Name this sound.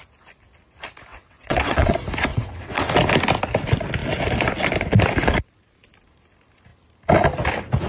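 paper mailer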